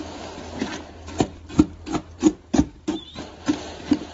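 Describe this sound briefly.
A wooden stirring stick knocks several times against a stainless steel pot.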